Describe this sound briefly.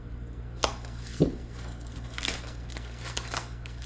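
Hockey trading-card pack wrappers crinkling and tearing as packs are ripped open by hand, in a string of irregular crackles and rips, over a steady low hum.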